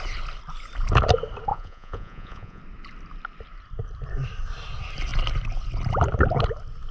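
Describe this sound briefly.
Sea water sloshing and splashing around a camera held at the surface as a swimmer moves through calm water.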